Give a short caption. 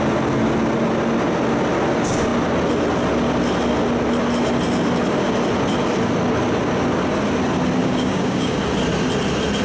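Loaded flat wagons of a slow freight train rolling past on steel rails.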